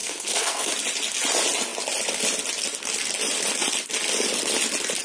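Plastic packaging crinkling and rustling as it is handled and opened: a steady stream of small crackles.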